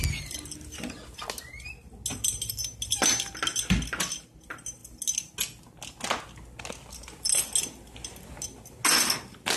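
Irregular clicks, clinks and rustles of close handling: keys jangling and a Doritos bag crinkling, with a couple of short squeaks about half a second in.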